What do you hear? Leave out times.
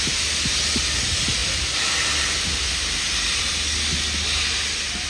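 Steam locomotive.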